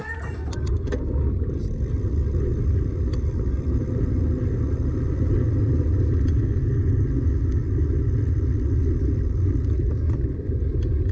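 Wind buffeting the microphone of a handlebar-mounted camera on a moving mountain bike, mixed with tyre rolling noise: a loud, steady, low rumble.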